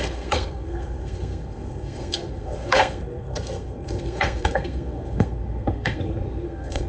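A metal spoon scraping and knocking against a square copper-coloured pan as stir-fried glass noodles are tossed, with about seven irregular clinks, the loudest about two and a half seconds in.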